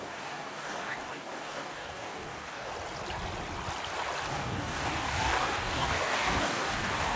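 Rushing water, a steady hiss that grows louder about halfway through, with a low uneven rumble underneath.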